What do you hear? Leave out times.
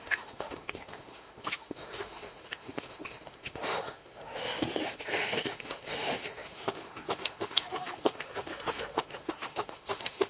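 Close-miked eating of cooked lobster.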